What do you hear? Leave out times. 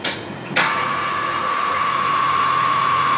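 A few sharp metallic clicks and knocks.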